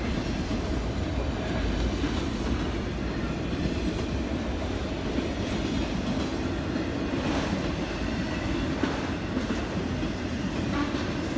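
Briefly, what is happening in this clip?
Freight train of autorack cars rolling past at speed: a steady low rumble of steel wheels on rail, with occasional sharp clacks as wheels pass over rail joints.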